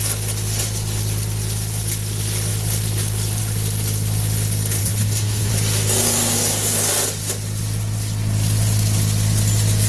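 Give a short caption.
Avant 423 mini loader's engine running at a steady pitch while the Rinieri multi-disc hedge cutter's spinning blades cut through hedge foliage, a continuous hissing wash that swells at times.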